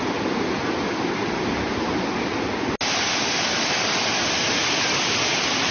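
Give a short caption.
Steady rush of water cascading over rocks.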